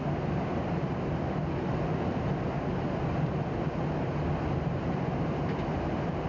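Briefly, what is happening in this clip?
Steady low drone of an airliner cabin in cruise: jet engine and airflow noise, even and unbroken.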